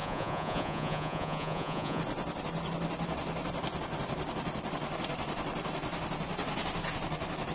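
A cricket trilling steadily at a high pitch throughout, over the bubbling of boiling sugar syrup as boiled rice is poured into the pot and stirred.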